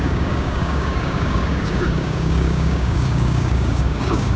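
Steady road traffic with an engine hum running underneath. A plastic bag crinkles briefly in the second half.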